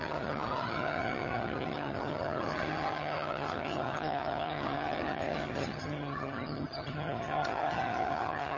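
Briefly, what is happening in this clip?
Basketball dribbling on a hardwood gym floor, under the steady chatter of a crowd of spectators.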